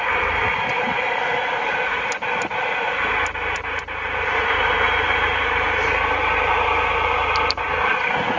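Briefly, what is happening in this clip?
President Lincoln II+ CB transceiver's receiver hissing on single sideband as it is stepped through 27 MHz channels, with static and faint, garbled sideband voices.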